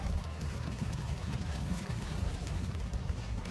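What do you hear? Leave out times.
Car driving on a wet highway in heavy rain, heard from inside the cabin: a steady low road and engine rumble under an even hiss of rain and tyre spray on the car.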